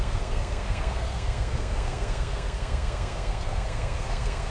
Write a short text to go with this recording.
early summer evening, a group of starlings in the distance, (Sony PCM D50, DPA4060)